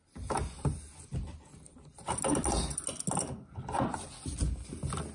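An adjustable wrench loosening the brass nut on a faucet handle valve inside the wall: irregular metal clicks and knocks as the wrench is set and turned, with handling and scraping in between.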